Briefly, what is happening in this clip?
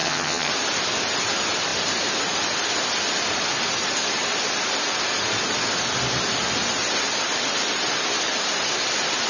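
Heavy rain falling steadily on broadleaf forest trees: a dense, even hiss of drops on leaves.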